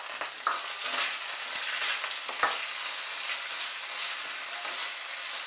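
Sliced carrots, onion and chopped garlic sizzling in hot oil in a kadai, stirred with a metal fork. The fork clicks sharply against the pan a few times.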